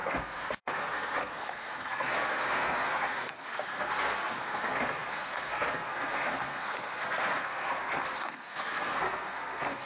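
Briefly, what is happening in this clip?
Water rushing and splashing along the hull of a Contender dinghy sailing hard through chop, with frequent irregular slaps of waves against the hull.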